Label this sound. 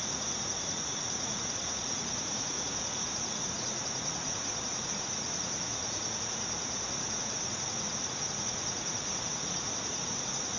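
insects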